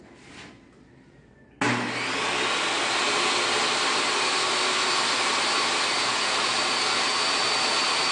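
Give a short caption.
Portable table saw with a 60-tooth blade starting up suddenly and running with a steady high whine.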